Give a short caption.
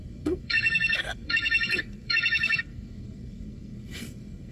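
Telephone ringing: sets of three short, warbling trill-rings.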